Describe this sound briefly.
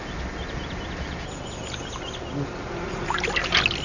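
Night-time insect sounds: rows of rapid, high-pitched chirps and a low buzz from a flying insect.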